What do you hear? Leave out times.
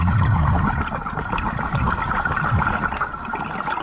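A scuba diver's breathing through a regulator, heard underwater.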